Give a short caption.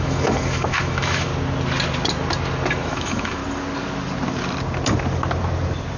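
A Chevy Silverado door latch clicks as the door is opened. Scattered clicks and knocks follow as a throttle controller's plug-and-play harness is fitted under the dashboard, over a steady low hum.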